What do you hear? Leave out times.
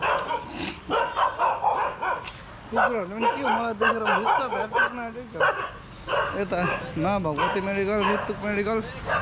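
A dog barking and yipping again and again in short, high, rising-and-falling calls, with voices around it.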